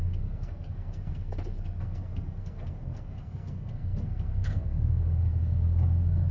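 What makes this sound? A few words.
truck engine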